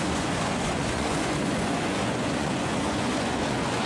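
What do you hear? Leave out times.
Diesel freight locomotives running as they pass close by.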